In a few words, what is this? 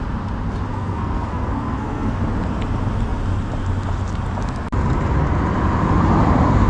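road traffic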